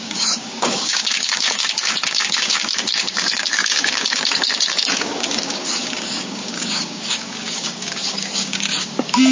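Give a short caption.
Aerosol spray-paint can spraying black paint onto a shoe: short hissing bursts.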